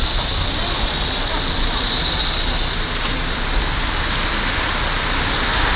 Walking in the Street, Traffic Sound